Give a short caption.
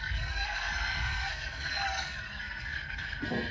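Hydraulic 1/12-scale CS11 road roller model running, with a steady high whine from its hydraulic system and shorter tones that come and go as the transmitter controls are worked.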